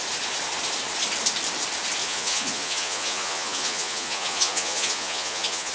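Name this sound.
rain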